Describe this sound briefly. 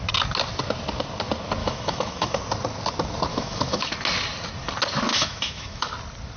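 Skateboard rolling on concrete, its wheels clicking over and over as they cross the pavement.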